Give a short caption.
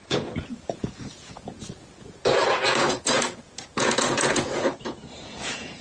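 Close clicks and crinkly rustling.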